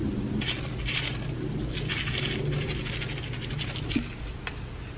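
Small plastic packets of slime sprinkles and clay slices shaken out, with the tiny pieces pattering onto a tabletop in a few short rattling bursts.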